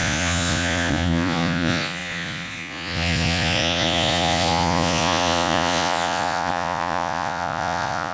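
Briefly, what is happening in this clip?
Volkswagen Jetta four-cylinder turbodiesel with a straight-piped exhaust, accelerating hard.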